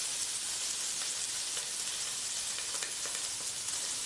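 Washed sella basmati rice sizzling steadily in hot oil as it is sautéed.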